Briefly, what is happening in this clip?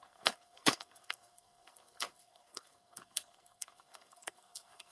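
Loose Mercedes M119 engine wiring harness being handled: plastic connectors and corrugated loom clicking and clacking against each other and the bench, with light rustling of the wire bundles. The clicks are scattered and irregular, a few sharper clacks standing out, over a faint steady tone.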